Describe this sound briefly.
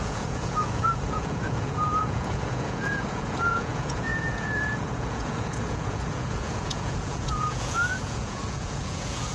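Steady low rumble of a car driving, heard from inside the cabin, with scattered brief high chirps.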